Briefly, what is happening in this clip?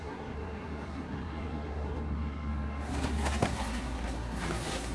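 A low, steady rumble throughout.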